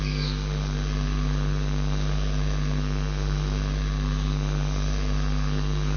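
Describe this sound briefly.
Steady electrical hum, made of several low, even tones that run throughout. Over it come a handful of short, high bird calls that fall in pitch.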